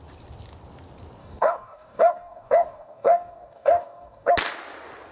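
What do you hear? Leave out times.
Kemmer Cur squirrel dog barking treed at a squirrel.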